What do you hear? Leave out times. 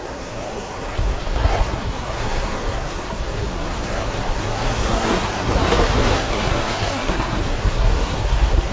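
Surf breaking and washing against the boulders of a rock jetty, with wind buffeting the microphone as a low rumble.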